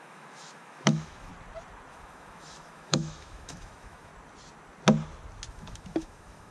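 Council Tool boys axe chopping into a felled log: three heavy strikes about two seconds apart, with a few lighter knocks just after the third.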